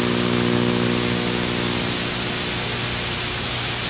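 Steady electrical mains hum with its overtones, over a hiss and a faint high whine, easing slightly in level over the few seconds.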